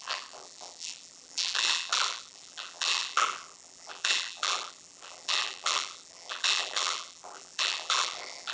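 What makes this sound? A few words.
dumbbell exercise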